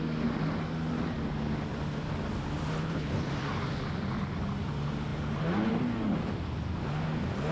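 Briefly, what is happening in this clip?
Jet ski engine running at speed, a steady drone over water rushing past the hull.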